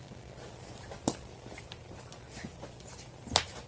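Soft thumps of bare feet on a carpeted floor as a person gets up and steps into place: two clear thumps a couple of seconds apart, with a few fainter taps between them.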